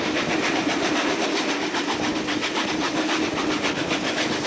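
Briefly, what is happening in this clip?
Steam-hauled passenger train running, heard from an open carriage window: a steady clatter of carriage wheels over the rails with the steam locomotive working at the head of the train.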